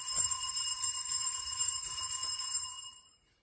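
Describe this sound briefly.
Altar bells ringing steadily through the elevation of the chalice at the consecration.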